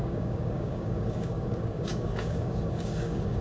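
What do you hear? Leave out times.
Shrink-wrapped vinyl record sleeve handled, giving a few short, faint plastic crinkles and rustles over a steady low room hum.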